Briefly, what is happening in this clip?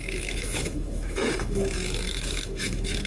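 Small scissors snipping through cardstock in short, irregular cuts as a spiral is cut out, faint throughout.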